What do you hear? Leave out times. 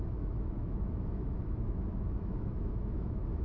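A car cruising at highway speed, heard from inside the cabin: a steady low drone of tyre and engine noise.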